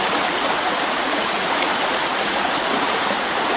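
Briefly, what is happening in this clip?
Small river flowing steadily over stones.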